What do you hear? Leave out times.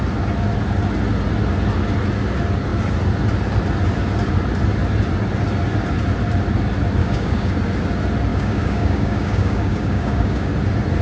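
Steady low drone of a ROPAX ferry's engines with the ship underway, a few steady tones riding on the rumble.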